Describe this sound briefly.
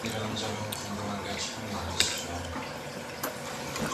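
Close-up eating sounds: chewing and lip smacks.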